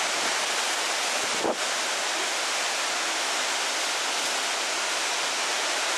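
Severe thunderstorm (derecho) winds blowing hard and steadily with wind-driven rain, heard as a constant rushing hiss. A single brief thump about one and a half seconds in.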